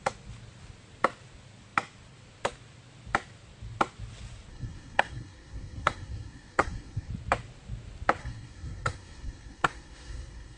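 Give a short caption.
Machete chopping into a fallen tree branch.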